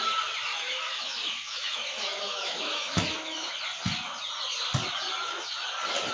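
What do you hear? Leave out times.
A flock of chickens clucking and chirping as a dense, continuous chatter.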